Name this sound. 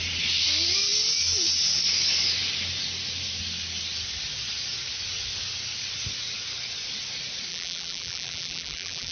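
waterfall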